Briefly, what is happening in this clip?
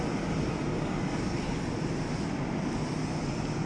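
Kintetsu 2430 series electric train standing at a station platform, its onboard equipment giving a steady low hum and rumble.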